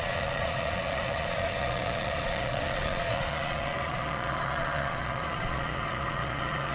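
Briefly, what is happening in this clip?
An engine idling steadily with a regular low throb, and a few light knocks now and then.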